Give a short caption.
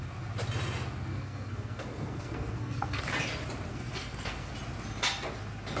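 Crane engine running steadily under load as it pulls an electricity pole out of the ground.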